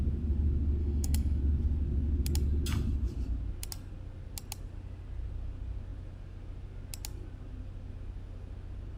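Computer mouse button clicks, about eight sharp single clicks and close pairs spread irregularly, over a low steady hum.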